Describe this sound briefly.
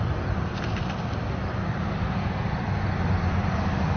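Steady low rumble of vehicle noise.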